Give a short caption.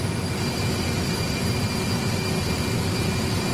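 Airbus A320 simulator's engine sound at alpha-floor TOGA thrust, about 93% N1.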